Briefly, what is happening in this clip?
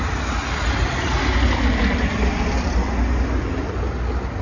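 A car driving past on a cobblestone street.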